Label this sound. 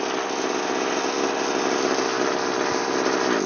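sprayer engine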